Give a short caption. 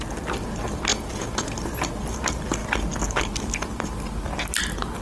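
Close-miked biting and chewing of a mini pizza: small irregular mouth clicks and soft crunches.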